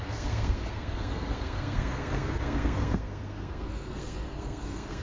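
A steady low rumble, like traffic or a machine in the background, with a few soft handling sounds as cotton fabric is folded and smoothed by hand. A faint thin high whine comes in about two-thirds of the way through.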